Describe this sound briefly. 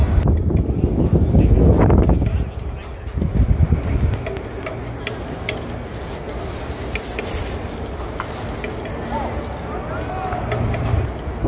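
Baseball stadium crowd.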